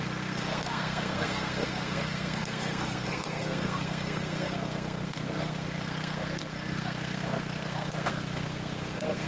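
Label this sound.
footbag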